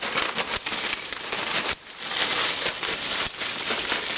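Honey mustard mini pretzel twists poured from a plastic bag into a ceramic bowl of nuts: a dense clatter of many small hard pieces, with a brief lull about halfway through.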